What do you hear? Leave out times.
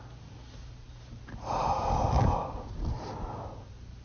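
Heavy breathing close into a handheld microphone.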